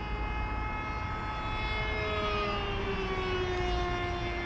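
Brushless electric motor and pusher propeller of an RC plane whining at high throttle on a high-speed pass. It grows louder, then drops in pitch about two seconds in as the plane flies past.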